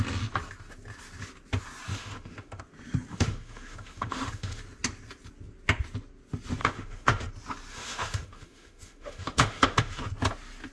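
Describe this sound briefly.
Plastic parts of a dishwasher's filter and lower spray-arm assembly clicking, knocking and scraping as they are twisted and pried loose by hand. The clicks and knocks come at an irregular pace.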